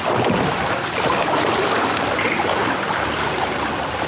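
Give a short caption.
A swimmer splashing through pool water.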